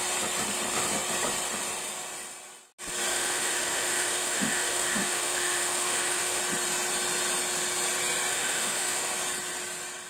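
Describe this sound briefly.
Electric hand mixer running steadily with a constant hum, its beaters whipping non-dairy whipping cream in a stainless steel bowl until it turns fluffy and holds peaks.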